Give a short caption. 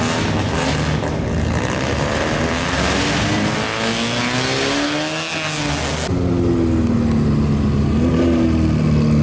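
Old Japanese sedans' engines revving as they pull away, pitch rising and falling.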